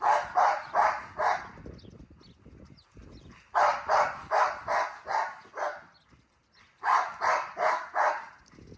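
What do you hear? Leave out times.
American bully dog barking in five quick runs of three to seven barks each.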